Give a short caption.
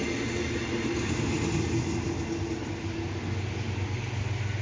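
Passenger train's carriages rolling out of the station: a steady rumble of steel wheels on the rails.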